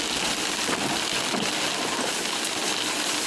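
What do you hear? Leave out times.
Toyota Land Cruiser 120 on the move, heard from inside the cabin: a steady road and tyre noise with scattered sharp clicks and knocks at irregular intervals.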